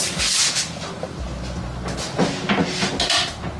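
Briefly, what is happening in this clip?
Knocks and scraping rustles of handling in a cramped space.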